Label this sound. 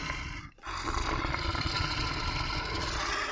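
bear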